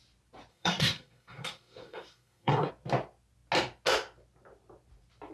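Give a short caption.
A Bissell bagless vacuum's clear plastic dust cup being emptied onto carpet.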